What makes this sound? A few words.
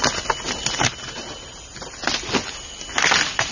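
footsteps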